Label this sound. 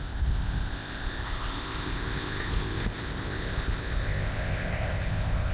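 pickup engine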